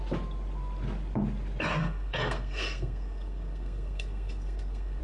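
A few short knocks and rustles from a book and papers being handled and set down on a wooden desk, clustered between one and three seconds in, over a low steady hum.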